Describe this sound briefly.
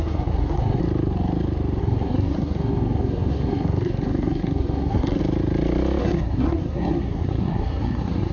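Suzuki RMX450Z's single-cylinder four-stroke engine running as the dirt bike is ridden along a rough trail, its revs rising and falling with the throttle.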